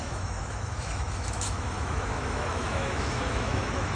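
Steady low rumble of outdoor background noise, with a faint click about one and a half seconds in.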